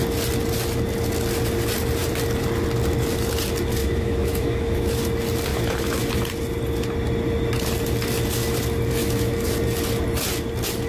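Thin plastic carrier bag rustling and crinkling as hands dig into it and draw out a cardboard and foil takeaway container, with irregular crackles and clicks. A steady hum runs underneath.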